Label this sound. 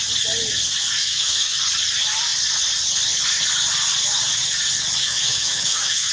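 monkey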